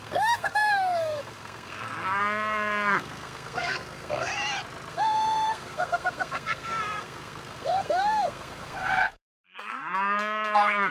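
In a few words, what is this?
cow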